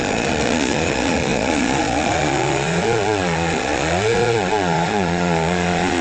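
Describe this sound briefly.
Husqvarna FC250 four-stroke single-cylinder motocross engine at race pace, loud and close, its pitch rising and falling again and again as the throttle is opened and closed.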